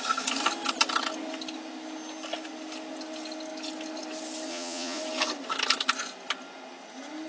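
Kitchen faucet running water over lettuce leaves in a silicone colander, with the wet leaves rustling and squishing as they are handled in clusters of crackles. A steady low hum runs alongside, breaking off past the middle and starting again near the end.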